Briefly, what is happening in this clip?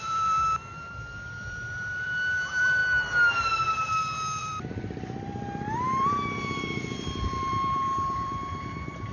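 Brushless electric motor and propeller of a small cardboard RC plane whining, the pitch rising, holding and dropping as the throttle changes.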